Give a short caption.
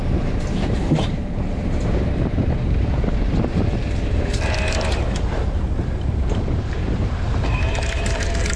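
Steady wind and boat noise on open water, with intermittent clicks and clatter from longline gear as the line is paid out from its reel and baited hooks go over the side.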